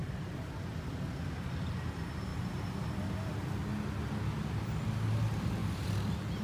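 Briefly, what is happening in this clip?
Street traffic.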